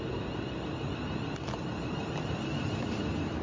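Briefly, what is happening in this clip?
Class 350 Desiro electric multiple unit pulling into a platform and slowing to a stop, its running noise growing slowly louder.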